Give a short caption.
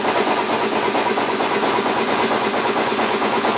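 Kromhout 2H3 marine diesel engine running steadily, with a rapid, even mechanical clatter.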